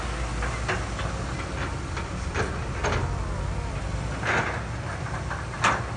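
Kobelco hydraulic excavator's diesel engine running steadily while it loads a dump truck. Scattered metallic clunks from the bucket and machine come through it, plus a rush of soil pouring out of the bucket a little past the middle. The sharpest clunk is about five and a half seconds in.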